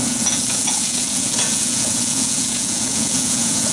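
Diced bell peppers and celery sizzling in hot oil in a wok, stirred with a wooden spatula that scrapes and taps the pan a few times in the first couple of seconds. A steady low hum runs underneath.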